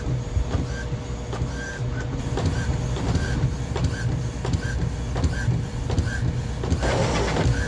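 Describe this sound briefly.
Epson XP-15000 inkjet printer printing a page, faint: the print-head carriage shuttles back and forth in small regular ticks over a steady hum.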